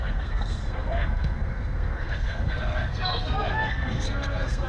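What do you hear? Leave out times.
Football players calling and shouting to each other across the pitch during a match, several voices at a distance, with a couple of sharp knocks and a steady low rumble underneath.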